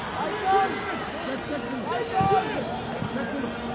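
Stadium crowd noise at a football match: many voices overlapping, calling and singing over a steady hubbub.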